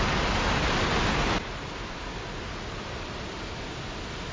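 Iguazu Falls' falling water: a loud, steady rush of noise that drops abruptly to a quieter steady rush about one and a half seconds in.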